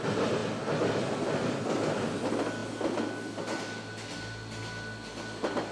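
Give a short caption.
Hiroden (Hiroshima Electric Railway) tram running past on its rails: a steady rumble of wheels on track.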